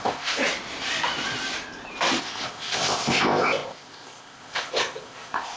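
A kitten making a series of short, irregular cries; the loudest and longest comes about three seconds in.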